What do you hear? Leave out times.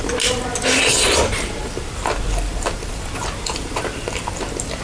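Close-miked eating by hand: chewing and lip-smacking on mouthfuls of rice and meat curry, with wet squishing as food is mixed by hand on a steel plate and many sharp clicks. It starts after a brief dropout to silence.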